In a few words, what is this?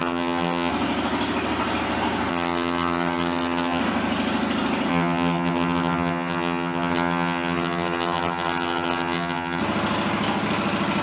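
motorcycle engine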